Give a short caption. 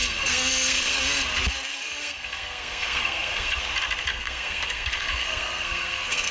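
Vintage motocross motorcycle's engine, heard from an onboard camera, revving up and falling back again and again as it accelerates and shifts through the gears, with a heavy wind rumble on the microphone.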